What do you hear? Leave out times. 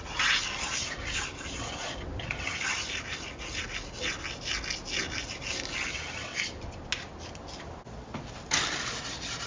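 A hand tool scraping and filing along the aluminium bottom track of a sliding glass door, in irregular strokes, to smooth out the rough, worn section that makes the door drag.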